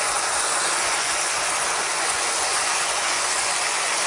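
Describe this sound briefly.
Fried fish sizzling steadily in a hot pan of bubbling ginger, tamarind and soybean sauce.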